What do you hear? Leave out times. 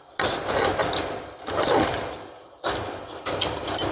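Close-up eating sounds of a bowl of spicy instant noodles with meatballs.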